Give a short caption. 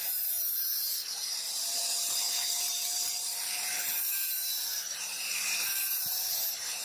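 Angle grinder with an abrasive disc grinding rust off the steel blade of a hand-forged cleaver: a steady hiss of abrasive on metal over the motor's whine, which rises and falls in pitch as the disc is pressed and moved.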